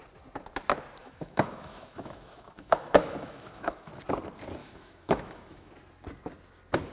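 Plastic inner fender liner being pushed and slid into place under the edge of the bumper cover by hand, knocking and clacking against it in a dozen or so irregular sharp knocks, the loudest about three seconds in.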